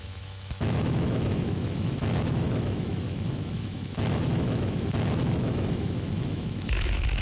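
Artillery firing and shells bursting: about five heavy booms a second or two apart, each followed by a long rumble. Near the end a louder, steadier rumble sets in.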